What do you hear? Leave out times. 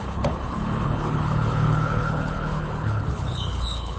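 Plastic-gloved hands squeezing and pressing rice into a ball over a stainless steel bowl: crinkling glove plastic and soft squishing, with a few sharp knocks against the bowl.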